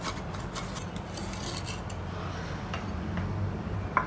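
Kitchen utensils scraping in quick strokes that fade out, then a single sharp metallic clink about four seconds in.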